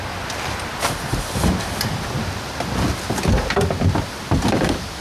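Collapsed metal frame of a Croozer Kid for 2 stroller being loaded into a car trunk: a string of knocks, clunks and scrapes as it bumps against the trunk, coming thicker and louder in the second half.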